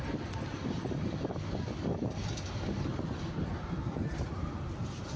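Steady low rumble of a moving vehicle heard from inside its cabin, with a man's voice over it.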